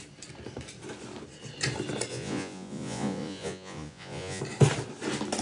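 Cardboard packaging and plastic parts being handled: scattered small clicks, taps and rustles, with a sharper knock about four and a half seconds in.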